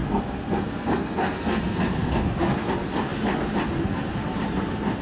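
Exhaust of BR Standard Class 4 2-6-4 tank locomotive 80002, heard from a carriage window as the train moves: regular steam chuffs at about three a second over a steady hiss.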